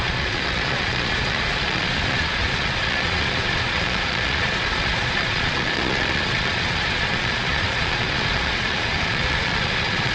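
Steady, even noise on the flight deck of an Airbus A321neo taxiing in after landing, with its engines at idle.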